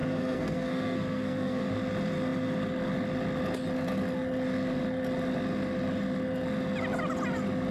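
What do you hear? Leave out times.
John Deere 50G compact excavator's diesel engine and hydraulics running steadily, heard from inside the cab.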